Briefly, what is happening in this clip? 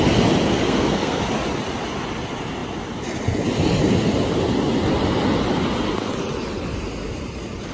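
Ocean surf.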